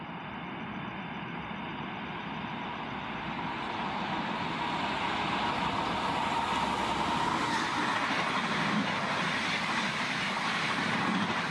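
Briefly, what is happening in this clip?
Indian Railways express train of LHB coaches passing through a station at speed.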